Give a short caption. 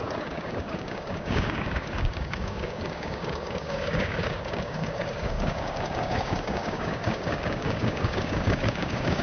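Lego 12V model train running on its track, heard from right on the train: a continuous rapid clatter of plastic wheels over the track with the motor running underneath.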